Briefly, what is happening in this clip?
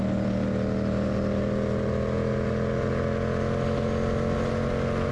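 Yamaha MT-07 parallel-twin engine through a Mivv Delta Race aftermarket exhaust, accelerating hard.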